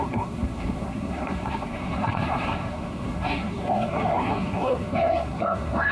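Water splashing in a swimming pool about two seconds in, then young children's high voices calling out with sliding pitch in the second half.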